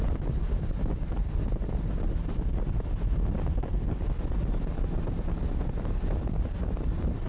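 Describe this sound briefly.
Steady wind noise buffeting the microphone over a motorcycle running at cruising speed, with a faint high whine underneath.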